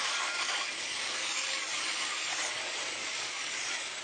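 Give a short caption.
Freight train's covered hopper cars rolling past close by: a steady rush of steel wheels on rail.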